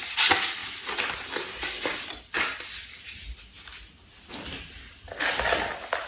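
Paper and a thin card envelope rustling as they are handled and folded, in several short bursts with quieter gaps between.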